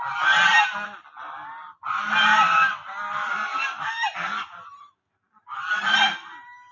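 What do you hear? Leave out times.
A flock of domestic geese honking loudly and repeatedly, in bursts of many overlapping calls with short pauses between.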